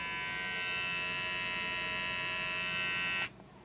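Rechargeable gold T-blade beard trimmer running with a steady buzz, switched off about three and a half seconds in.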